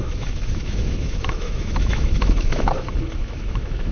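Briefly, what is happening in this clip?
Mountain bike riding fast down a rough dirt and leaf-litter singletrack, heard from a helmet-mounted camera: tyre rumble and wind buffeting on the microphone, with constant knocks and rattles from the bike over stones and roots.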